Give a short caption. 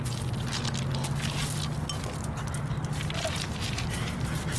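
Dry twigs crackling and rustling in short scattered ticks as a person crawls and shifts over them, over a steady low hum.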